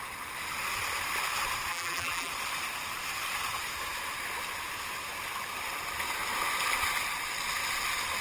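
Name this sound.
kayak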